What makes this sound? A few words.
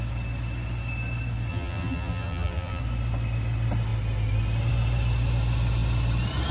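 car engine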